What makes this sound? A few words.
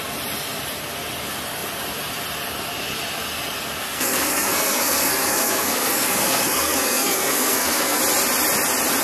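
engine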